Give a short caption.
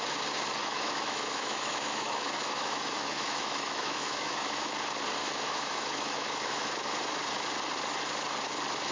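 MBB-BK117C2 (EC145) medical helicopter's twin turbine engines and main rotor running steadily on the ground, rotors turning, with a steady high turbine whine over the rotor and engine noise.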